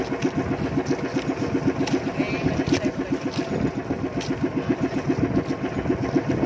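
Small fishing boat's engine running steadily with a fast, even chugging pulse.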